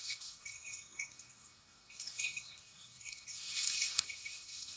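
Small goat bells tinkling faintly and off and on as the goats move and browse, with one sharp click a little past halfway.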